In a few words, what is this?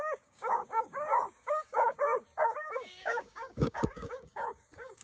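dog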